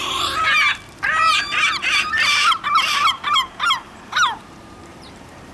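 A gull giving its long call: a loud drawn-out opening note, then a quick run of about eight yelping notes, each falling in pitch, that space out and stop about four seconds in.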